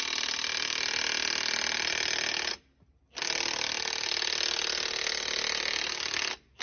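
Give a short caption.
Milwaukee M18 Fuel 3/4-inch cordless impact wrench hammering to back off the driveshaft yoke nut.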